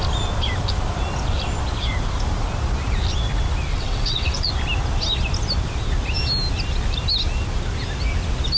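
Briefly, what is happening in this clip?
Small songbirds chirping and calling on and off, many short high chirps and quick whistled sweeps, over a low steady rumble.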